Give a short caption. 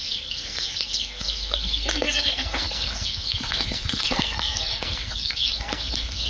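Livestock bleating a few times, with footsteps crunching on a gravel and rubble path and a steady low wind rumble on the microphone.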